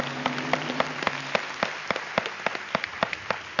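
Studio audience applauding a correct answer, with sharp individual hand claps standing out from the general clapping. The applause slowly tails off toward the end.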